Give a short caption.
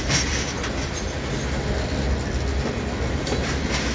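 Freight cars of a CSX train (boxcars, gondolas and covered hoppers) rolling past close by: a steady low rumble.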